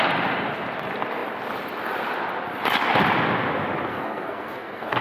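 Two sharp cracks of an ice hockey puck being shot or striking, one at the start and one about three seconds in, each ringing out in a long echo off the rink.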